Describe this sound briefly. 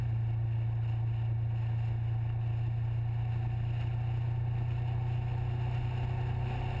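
2013 Honda CBR500R's parallel-twin engine through a Two Brothers aftermarket exhaust, running at a steady road cruise.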